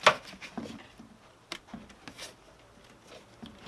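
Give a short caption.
Handling noise from fitting an engine ECU and its multi-pin connector: scattered light clicks, taps and rustles.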